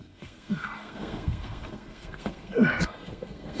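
Rustling, scraping and handling noises of a caver moving in a narrow rock passage, with short vocal sounds about one and three seconds in and a sharp knock about three seconds in.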